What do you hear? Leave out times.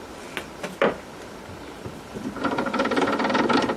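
Hand work at a stopped lathe's three-jaw chuck.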